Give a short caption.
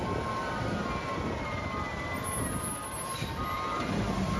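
Front-loader garbage truck with a Curotto-Can arm: the diesel engine revs up to drive the hydraulics as the can is raised and dumped over the cab.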